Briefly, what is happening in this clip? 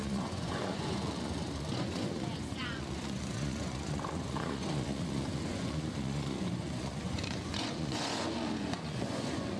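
Parade vehicles give a steady low rumble, with short rising and falling siren whoops now and then.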